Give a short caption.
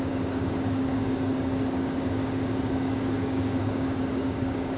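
Steady appliance hum, one strong low tone over an even fan-like hiss, from the kitchen stove area where a pot sits on a lit induction hob.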